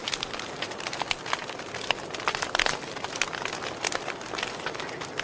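Wood logs burning in a fireplace, crackling: many irregular sharp pops and snaps over a soft steady hiss.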